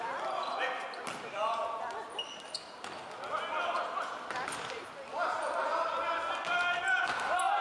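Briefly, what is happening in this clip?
Voices shouting and talking, echoing in a large sports hall, with scattered knocks of a futsal ball bouncing on the wooden court floor.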